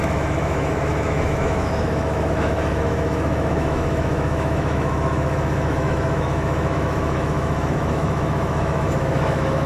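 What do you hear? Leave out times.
JR East KiHa 110 diesel railcar pulling away from a station and gathering speed, heard from inside the car. The engine drones steadily over the rumble of the running gear, and its tone climbs as the train accelerates.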